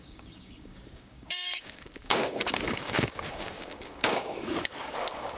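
Shot-timer beep about one and a half seconds in. About 0.8 s later comes a single shot from an AR-15-style rifle, then the noise of the rifle being dropped on its sling and the pistol drawn, and about two seconds after the rifle shot a single pistol shot. The whole drill from beep to pistol shot takes about 2.8 s.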